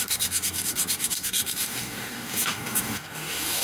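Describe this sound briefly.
A hand file rasping across a brass hammer head in quick, even strokes.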